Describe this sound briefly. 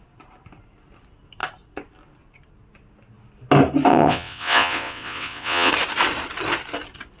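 A silicone spatula scrapes cream out of a plastic mixing bowl while a plastic piping bag rustles and crinkles as it is filled. A few faint clicks come first.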